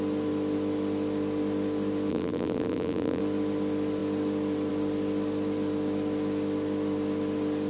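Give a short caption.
Steady electrical hum with several held tones from running aquarium equipment, such as the air pump feeding the bubble stream.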